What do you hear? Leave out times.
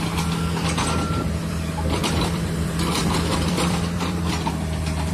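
Komatsu PC45MR mini excavator's diesel engine running steadily under load, with scattered knocks, scrapes and crackles as the bucket digs into soil and drags dry brush.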